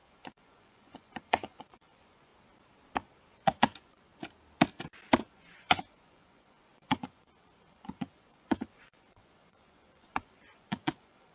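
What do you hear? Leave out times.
Computer keyboard typing.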